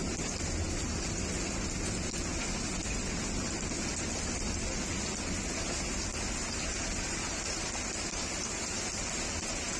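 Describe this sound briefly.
Heavy rain falling on garden leaves, puddled paving stones and a water-filled plant pot: a steady hiss with many small drop splashes.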